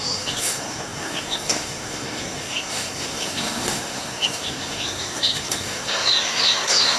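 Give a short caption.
Newly hatched bantam chicks peeping.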